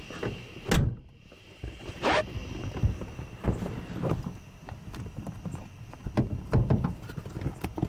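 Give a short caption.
Gear being handled.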